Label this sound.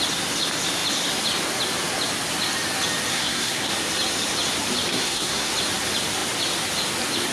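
ambience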